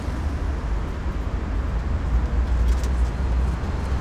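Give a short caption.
Urban street traffic: cars and a van driving past close by, with a steady low rumble of engines and tyres.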